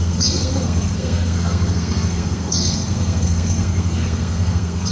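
A steady low motor-like hum, with four short high-pitched chirps: one near the start, two in the middle and one near the end.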